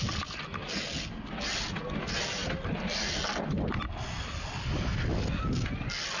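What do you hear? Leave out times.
Mountain bike ridden over asphalt and kerbs, heard from a body-mounted camera: tyre rolling noise and wind rushing on the microphone, with a few sharp knocks from the bike's hops and landings.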